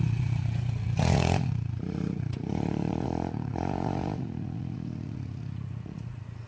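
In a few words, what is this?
dirt bike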